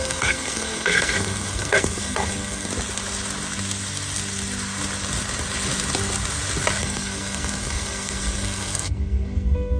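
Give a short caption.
Sliced onions frying in hot oil in a pan over a wood fire, sizzling with a steady hiss and many sharp crackling pops, with the clicks of a spatula stirring them.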